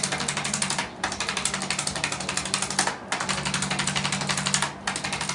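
ArthroStim electric chiropractic adjusting instrument tapping rapidly on the sacrum, a fast even train of clicks over a steady hum. It runs in bursts of about two seconds with brief pauses between.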